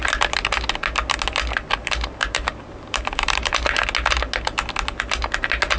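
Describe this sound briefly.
Fast continuous typing on mechanical keyboards, a dense stream of key clicks.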